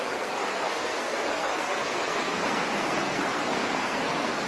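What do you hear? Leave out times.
Fast, shallow mountain stream rushing over rocks: a steady, unbroken rush of water.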